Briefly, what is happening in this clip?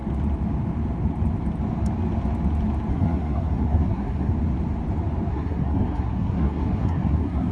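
Volvo FH 500 truck's 13-litre six-cylinder diesel running steadily under way, over a constant low rumble of road noise.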